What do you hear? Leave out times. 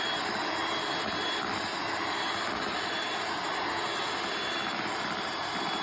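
Kenwood electric hand mixer running steadily, its twin beaters whisking a thick cream mixture in a plastic bowl: an even motor whir with a few faint ticks.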